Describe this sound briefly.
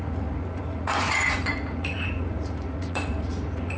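Glass jars, a jar lid and a spoon clinking and tapping against a glass bowl as dry ingredients are opened and spooned out.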